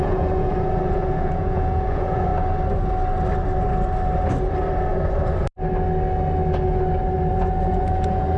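Kubota SVL95-2s compact track loader's diesel engine running steadily with a steady whine over a low rumble, heard from inside the cab as the machine travels. The sound cuts out for an instant about five seconds in.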